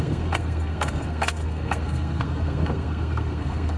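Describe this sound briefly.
Pickup truck driving on a highway, heard inside the cab.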